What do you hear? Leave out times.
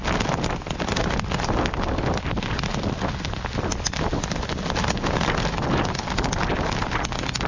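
Strong gusting storm wind buffeting the microphone, loud and continuous.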